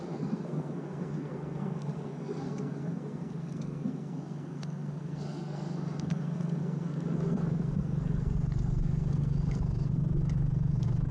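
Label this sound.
engine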